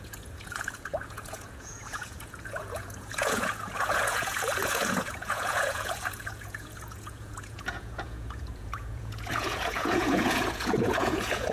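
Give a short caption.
Shallow stream water splashing and sloshing as a wok of snakes is rinsed and a person wades, in bursts.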